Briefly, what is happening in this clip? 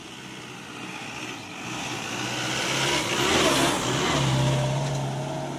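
Pickup truck loaded with bricks driving past close by on a dirt track and pulling away.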